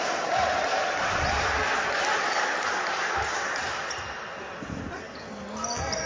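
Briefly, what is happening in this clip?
Basketball bouncing on the court in a large, echoing hall, many dull thumps through the whole stretch, under voices calling out during play.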